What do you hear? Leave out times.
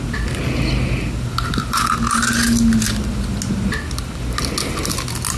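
Raw eggs cracked one after another and their shells pulled apart by hand over a bowl: faint sharp cracks and short bouts of crackling shell.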